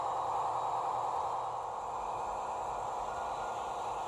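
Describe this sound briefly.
HO scale DF3 diesel model locomotive running, heard close up from on board.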